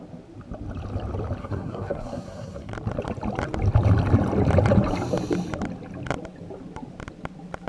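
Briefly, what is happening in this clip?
Scuba diver breathing through a regulator underwater.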